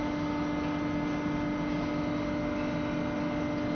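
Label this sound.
hydraulic pump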